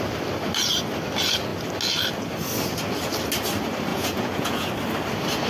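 Metal spoon scraping and clinking against a plate while scooping rice, with a few sharp clinks about one, one and a half, two and three and a half seconds in.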